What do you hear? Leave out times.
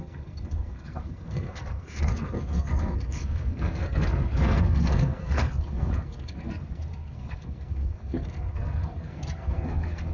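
Maruti Omni van's three-cylinder petrol engine running as the van drives a rough dirt track, heard from inside the cabin, with the body rattling and knocking over the bumps.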